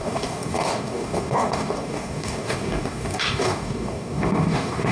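Fluffy slime being kneaded and pulled by hand: faint, scattered squishes and sticky clicks, about half a dozen in all.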